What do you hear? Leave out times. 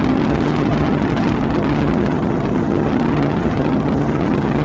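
Trail motorcycle engine running steadily at cruising speed, mixed with the rush of riding wind over the bike-mounted camera's microphone.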